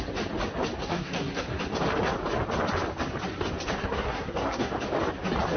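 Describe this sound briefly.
Steam-hauled passenger train running, heard from the train: a quick, even beat over a steady rumble.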